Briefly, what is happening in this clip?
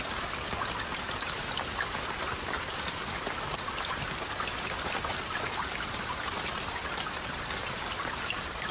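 Light rain falling on grass with a trickle of water from a downspout: a steady hiss dotted with many small drop sounds.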